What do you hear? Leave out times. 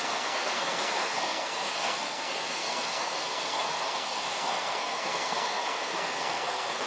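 N-gauge model freight train of KATO Resa 10000 refrigerated wagons rolling past on the layout track: a steady rumble and clatter of small wheels over the rails, with a few sharp high ticks.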